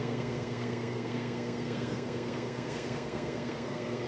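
Web-handling test stand running, a steady mechanical hum with a low drone as its rollers and nip rollers carry a running web of light material.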